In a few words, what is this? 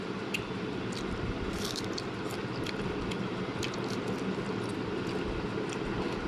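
background noise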